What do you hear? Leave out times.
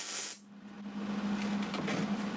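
MIG welder butt-welding the sleeved joint of a steel tube drop axle.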